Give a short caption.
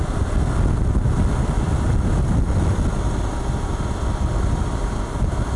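Wind rushing over a helmet-mounted microphone, with the motorcycle's engine and tyres droning steadily underneath while cruising at highway speed.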